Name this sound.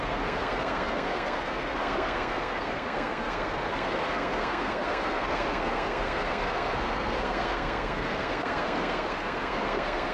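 water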